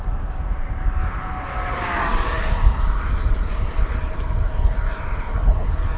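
Traffic passing on a bridge: a vehicle goes by close about two seconds in, swelling and then fading, its pitch falling as it passes, over a steady low rumble.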